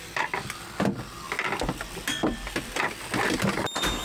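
Irregular knocks, clunks and thumps of crew working about a sailboat's deck and cockpit. Near the end, a steady high-pitched beep starts from the engine control panel's warning buzzer.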